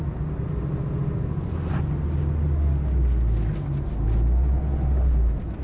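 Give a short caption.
Porsche 993 GT2's air-cooled twin-turbo flat-six pulling away at low revs, heard from inside the cabin as a deep, steady rumble.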